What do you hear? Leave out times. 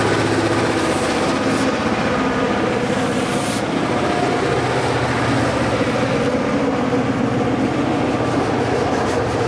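South Shore Freight diesel locomotives passing close by, engines running over the rumble of the wheels on the rail.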